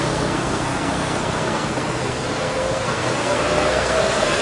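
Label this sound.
traffic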